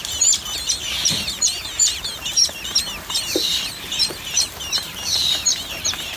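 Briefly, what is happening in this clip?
Nestling songbirds begging.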